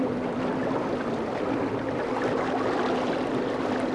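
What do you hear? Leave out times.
Boat's motor running with a steady low hum under a continuous hiss of water.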